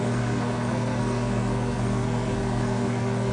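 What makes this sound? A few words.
microwave oven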